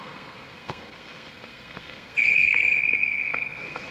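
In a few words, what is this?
whistle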